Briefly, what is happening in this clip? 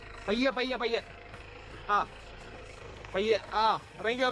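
A person's voice in short bursts, the loudest sound, over the steady low running of a Mahindra Bolero's engine as the SUV crawls up a muddy, rutted trail.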